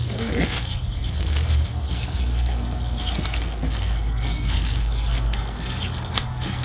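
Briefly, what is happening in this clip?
Clear plastic wrapping bag crinkling and rustling as it is pulled off a hard plastic tackle box, with irregular crackles throughout.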